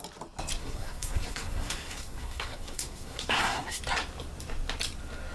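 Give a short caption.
Close-miked chewing and biting of a spicy seafood bulgogi of squid, shrimp and beef tripe, with scattered clicks of utensils against the pot.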